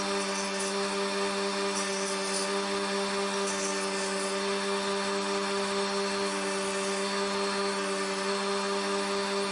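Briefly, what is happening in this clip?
Belt grinder running with nothing on the belt.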